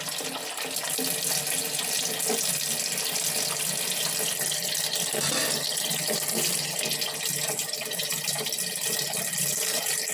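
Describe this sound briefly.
IFB top-loading washing machine filling.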